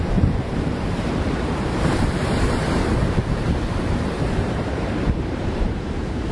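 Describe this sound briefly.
Surf breaking on a shingle and driftwood shore, rising and falling as the waves come in, with wind buffeting the microphone.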